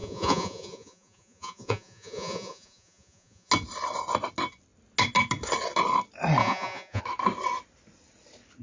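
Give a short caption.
Dishes and utensils clinking and scraping in irregular bursts of clatter, with short pauses between.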